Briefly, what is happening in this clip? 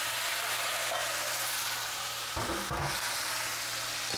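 Seasoned chicken pieces sizzling as they go into hot oil and burnt curry in a metal pot, a steady frying hiss as they are scraped in from a glass bowl and stirred with a spoon.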